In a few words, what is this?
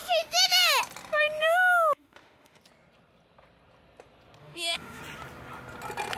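voice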